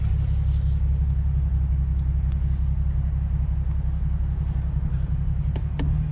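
BMW N55 turbocharged 3.0-litre inline-six in a 2014 BMW 435i idling steadily with a low rumble, heard from inside the cabin. A few sharp clicks come near the end, then a brief swell in the engine sound.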